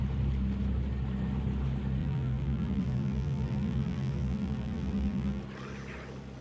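Suzuki outboard motor running steadily as the boat moves, with the wash of the wake over it. About five and a half seconds in, the engine's low hum drops away and the sound gets quieter.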